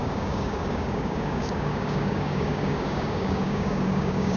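Steady low drone of distant engines, with a faint humming tone running through it.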